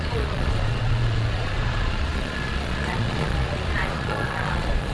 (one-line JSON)
{"title": "恆春公有市場, Hengchun Township - Public retail market", "date": "2018-04-02 16:10:00", "description": "In the Public retail market, traffic sound", "latitude": "22.00", "longitude": "120.75", "altitude": "23", "timezone": "Asia/Taipei"}